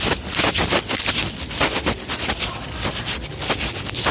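Irregular rustling, scraping and soft knocks of a phone being carried by someone walking outdoors, with footsteps and a little wind noise on the microphone.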